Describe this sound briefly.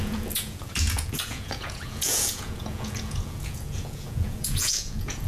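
Spoon and fingers digging in a glass bowl of seasoned sauce: wet splashing and dripping in irregular short bursts, a few of them louder.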